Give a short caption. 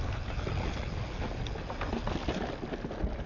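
Wind rushing over the microphone with a low, steady rumble while riding a mountain bike along a trail.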